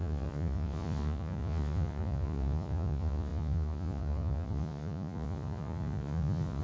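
Small motorboat underway at speed: a steady engine drone with water rushing past the hull and wind buffeting the microphone.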